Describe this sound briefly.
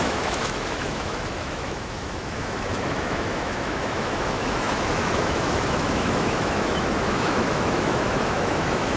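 Ocean surf: small waves breaking and washing in over a shallow beach, a steady rushing that swells and ebbs.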